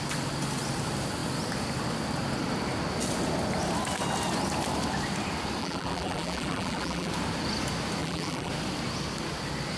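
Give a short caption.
Outdoor ambience under a steady low motor hum.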